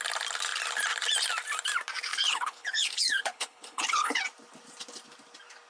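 A spoon stirring fast in a mug, scraping rapidly against its sides, then giving a few high squeaks that slide up and down in pitch. It stops about two thirds of the way through.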